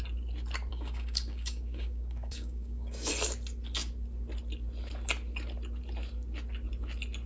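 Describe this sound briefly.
Close-up chewing and mouth sounds of someone eating mussels.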